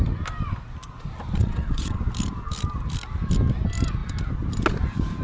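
Socket ratchet wrench clicking as it is swung back and forth to loosen a fastener on a go-kart's rear axle, about three clicks a second from about one and a half seconds in. Wind rumbles on the microphone underneath.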